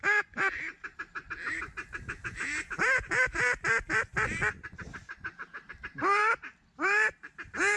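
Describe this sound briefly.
Loud, close mallard-style quacking in repeated series.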